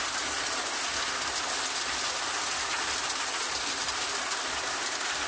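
Heavy hail falling, heard as a loud, steady, dense patter of countless small impacts.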